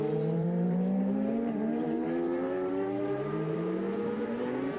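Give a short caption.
Racing motorcycle engine accelerating hard.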